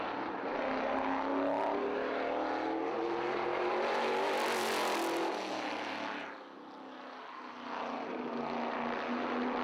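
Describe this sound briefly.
Stock car lapping the oval, its engine note rising and falling as it accelerates and slows around the track.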